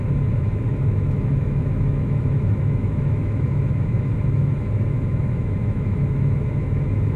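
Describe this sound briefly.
Claas Axion 850 tractor's diesel engine running at a steady speed, heard from inside the cab, with a faint steady high whine over it.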